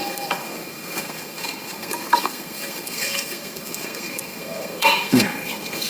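Hands handling a snail-type electric horn and its plastic cover: faint plastic and metal clicks and rattles, with one sharp click about four and a half seconds in.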